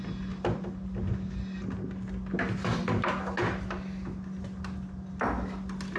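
Hands handling a table saw's switch and wiring: sharp plastic and metal clicks and knocks, a quick run of four or five about two and a half seconds in, with single knocks before and after, over a steady low hum.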